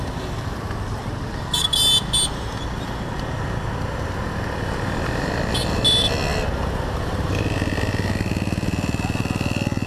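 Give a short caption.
Honda Navi's small single-cylinder engine running as the bike rides through city traffic.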